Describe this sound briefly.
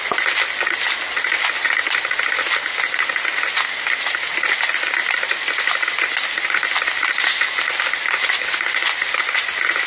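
Steady rustling and dense fine clicking from a person walking with a body-worn camera.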